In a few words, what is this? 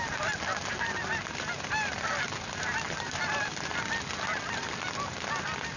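goose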